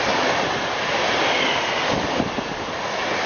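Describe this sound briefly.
Bombardier TRAXX Class 386 electric locomotive and its 15-coach passenger train passing close at speed.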